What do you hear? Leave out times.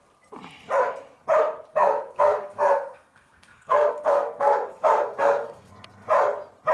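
Hunting dogs barking at a wild boar they have cornered in a cave, holding it at bay.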